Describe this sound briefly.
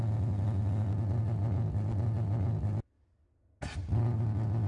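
A glass-jar pulse jet fuelled with alcohol is running: pulse combustion in and out of the small hole in the lid makes a loud, steady, low buzz.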